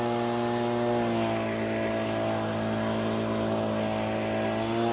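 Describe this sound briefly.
Stihl BG 55 handheld leaf blower's two-stroke engine running.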